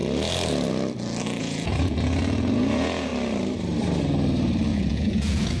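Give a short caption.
Harley-Davidson V-twin motorcycle engine revving hard and accelerating along the street. Its pitch climbs and drops back several times as the throttle is opened and closed and it shifts gears.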